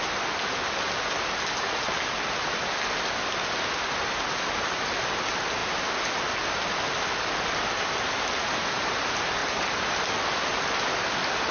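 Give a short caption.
Steady light rain: a soft, even hiss with faint drops pattering.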